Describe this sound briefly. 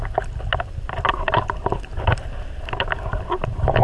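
Underwater sound of shallow sea water picked up through a submerged camera.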